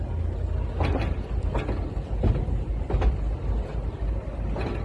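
Narrow-gauge passenger train running, heard from an open carriage: a steady low rumble with a sharp clack every second or so.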